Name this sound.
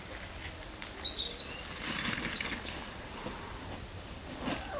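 running water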